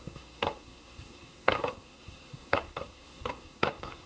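Water dripping from the drainage holes of soaked plastic seed cell packs onto a plastic tray: about five separate small taps, irregularly spaced. The drip shows the coco coir mix is wet right through.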